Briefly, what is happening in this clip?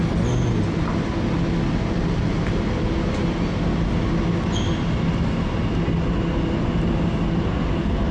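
Elizabeth Line electric train (Class 345) running: a steady rumble and rush of noise with a low hum, and a few faint clicks over it.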